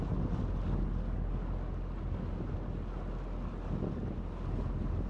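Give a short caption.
Canal tour boat's motor running with a steady low hum, under water splashing along the hull and wind buffeting the microphone.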